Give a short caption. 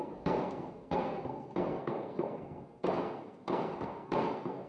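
Tibetan Rebe dance hand drums, flat frame drums on handles, struck with curved beaters by several dancers in unison.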